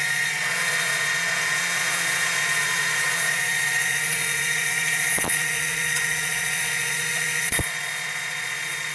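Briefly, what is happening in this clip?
Industrial sewing machine running with a steady whine as it sews tulle.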